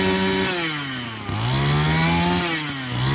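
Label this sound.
brush cutter engine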